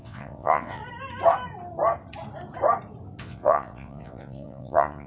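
A dog barking six times, roughly a bark a second, with sharp ticks in between.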